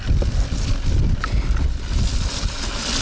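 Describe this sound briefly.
Mountain bike riding. Wind buffets the microphone and the bike rattles and clicks over a rough grass track.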